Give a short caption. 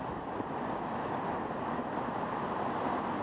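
Steady rush of wind on a bike-mounted camera's microphone mixed with the noise of car traffic passing through the intersection.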